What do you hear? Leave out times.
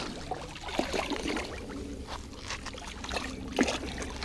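Water splashing and sloshing in irregular bursts as a hooked channel catfish thrashes at the surface and is grabbed by hand.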